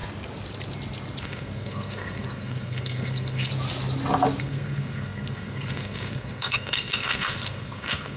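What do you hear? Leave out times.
Sparse, irregular small clicks and taps of a steel ratchet screwdriver's parts being handled.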